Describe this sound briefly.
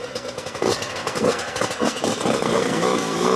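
Yamaha YZ85 two-stroke engine being revved.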